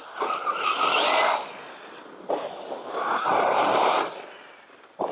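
Brushless electric RC car driving on loose dirt, its motor and drivetrain whining and tyres scrabbling in bursts of throttle. It comes in two long pulls, the second loudest, then a short punch near the end.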